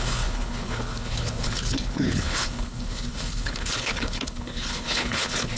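Clicks and light rattles of a sheet-metal access panel being removed and handled on an outdoor AC condensing unit, over a steady low hum.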